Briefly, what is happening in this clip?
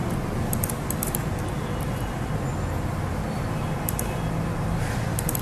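Computer keyboard typing in several short, irregular runs of key clicks, over a steady low hum.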